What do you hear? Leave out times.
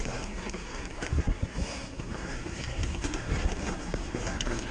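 Specialized Turbo Levo e-mountain bike rolling over a rough dirt trail with its motor not running: tyres rumbling and crunching over dry leaves and stones, with the frame and chain clattering and knocking over bumps.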